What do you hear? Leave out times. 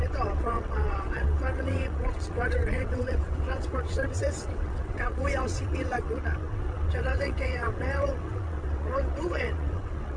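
Steady low rumble of a truck's engine heard inside the cab, under a man's voice.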